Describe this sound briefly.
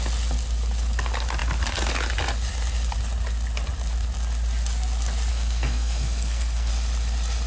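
Mussels in tomato sauce cooking in a stainless steel pot on the stove, a steady sizzling hiss with a few scattered clicks.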